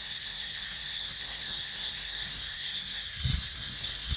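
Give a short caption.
Steady, high-pitched chorus of insects.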